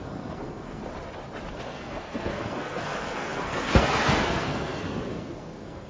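Wind buffeting the microphone over lapping ocean waves. About four seconds in the noise swells into a louder gust or splash with one sharp knock, then eases off.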